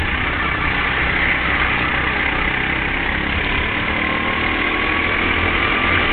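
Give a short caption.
Kart engine running continuously at speed, its pitch rising and falling as the kart lifts off and accelerates through the corners, over a steady low rumble.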